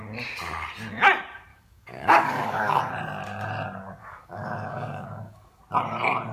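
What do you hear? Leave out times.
Two dogs play-growling at each other while wrestling over a toy, in long growl bouts with short pauses.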